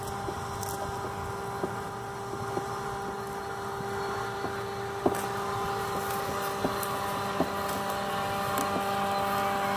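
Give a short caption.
L300 Elite robotic lawn mower mowing grass.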